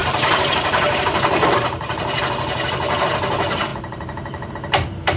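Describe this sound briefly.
Turning gouge cutting into a walnut blank spinning on a wood lathe.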